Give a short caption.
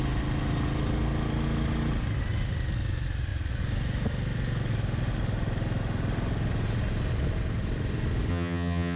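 A vehicle's engine running on the move at a steady pitch, with road and wind noise; the engine note shifts a few times.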